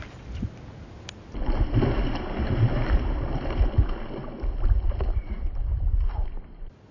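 Water splashing and churning as a hooked fish thrashes at the surface of a weedy pond, with wind rumbling on the microphone. About six and a half seconds in it cuts off to a steady hiss.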